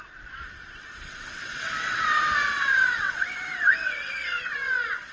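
A young child crying close by: a few long wails that waver and fall in pitch, loudest about four seconds in, over a hiss of splashing water.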